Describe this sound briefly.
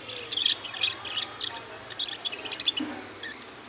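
A small colony of budgerigars chirping.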